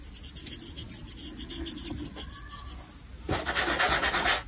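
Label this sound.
wool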